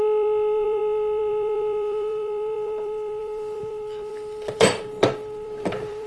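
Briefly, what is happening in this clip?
Telephone receiver held to the ear: line hiss, a click.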